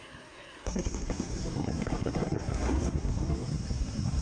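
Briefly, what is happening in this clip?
Bass boat's outboard motor running at speed.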